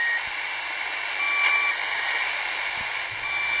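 The Squeaky Wheel, a Russian military shortwave station, received in upper sideband on a portable shortwave radio: a few short squeaky tones of different pitches over steady static hiss. This is the station's resting-state signal, sent when no message is being passed.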